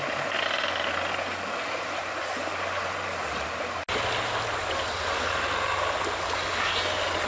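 Steady rushing of a shallow river flowing over rocks, with a low steady hum underneath; the sound breaks off for an instant about halfway through, then carries on much the same.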